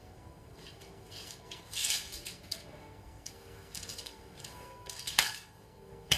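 A small plastic pill bottle being handled at a counter: scattered clicks and rattles over faint room tone, a louder rattle about one and a half seconds in and sharp clicks about five seconds in and again near the end.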